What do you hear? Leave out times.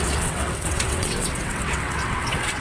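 Hot oil sizzling steadily in a deep pot as skewered fried wontons are reheated, with a few sharp clicks of metal tongs against the pot and rack.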